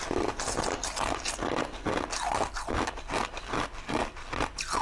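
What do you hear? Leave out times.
Close-up crunching and chewing of mouthfuls of green ice cubes: a dense, irregular run of sharp crunches, bite after bite.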